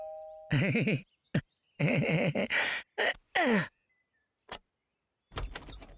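A two-note doorbell chime dies away at the start, then a man groans and grunts as he heaves himself up and goes to the door. Sharp clicks of the door bolt and handle follow, and a low rustle near the end as the wooden door opens.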